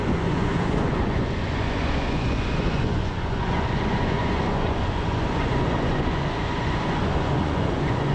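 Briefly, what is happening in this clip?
Motorcycle being ridden along a road: engine running under way with wind rush.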